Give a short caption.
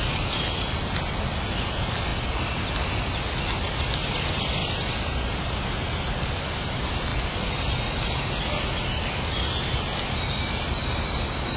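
Steady, faint outdoor background noise with an even hiss and no distinct calls or knocks.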